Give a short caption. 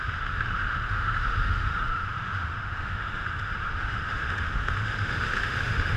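Wind rushing over a parachutist's action-camera microphone during descent under an open canopy: a steady low buffeting with a hissing band that swells and eases several times, settling a little quieter late on.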